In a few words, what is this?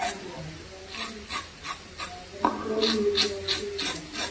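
safety razor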